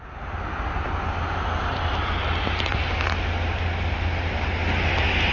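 Steady rush of road traffic from a busy street, with a continuous low rumble, fading in just after the start; a couple of faint clicks come in the middle.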